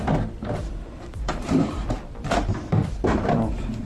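HP DeskJet 2720 all-in-one inkjet printer starting up just after being switched on, its mechanism giving a series of irregular clicks and knocks.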